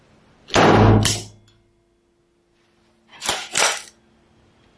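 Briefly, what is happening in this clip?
Restored Cod cartridge-fired nail gun being fired several times, each shot a sharp bang that drives a nail into a board, with smaller clicks and clacks of the gun being handled between shots.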